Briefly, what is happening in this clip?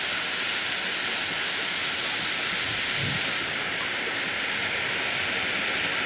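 Steady rain falling on palm fronds and leafy trees: an even, unbroken hiss.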